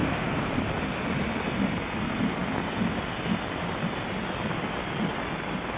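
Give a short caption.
Steam locomotive (2-8-0) blowing off steam from low on its side in a loud, steady rushing hiss.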